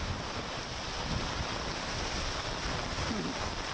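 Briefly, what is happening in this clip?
Heavy monsoon rain pouring down in a steady hiss, with wind on the microphone.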